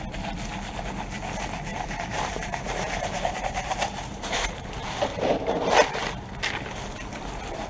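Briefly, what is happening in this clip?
Salt being tossed by hand onto a concrete walk: a dense gritty patter and scraping of granules that comes and goes in several bursts.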